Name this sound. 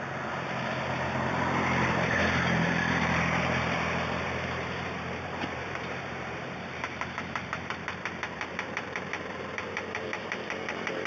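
knife chopping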